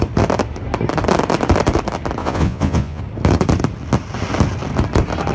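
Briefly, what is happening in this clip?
Aerial fireworks display: many sharp bangs and cracks of bursting shells in quick, irregular succession, with the crackle of gold crackling stars.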